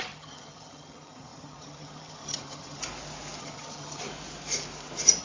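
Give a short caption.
Hand screwdriver backing screws out of an epoxy-coated carbon fibre sheet: faint scattered clicks and scrapes as the screws turn. They were loosened before the epoxy gelled, so they come out fairly easily.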